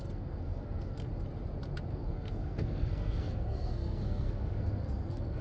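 Pickup truck cruising at highway speed, heard from inside the cab: a steady low rumble of engine and tyre noise.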